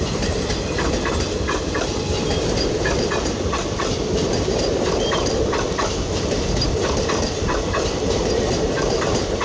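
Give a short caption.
Indian Railways express passenger coaches rolling past close by: a steady rumble with the clatter and clicking of wheels over the track.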